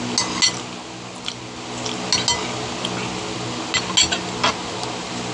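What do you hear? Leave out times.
Metal spoon and fork clinking and scraping against a ceramic bowl while food is scooped up: several sharp clinks, often two close together, over a steady low hum.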